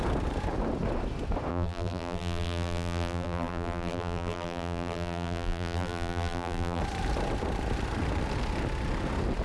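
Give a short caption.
Go-kart engines running at racing speed, their pitch rising and falling as the karts speed up and brake through the corners, over a steady low rumble of wind and vibration on the onboard microphone.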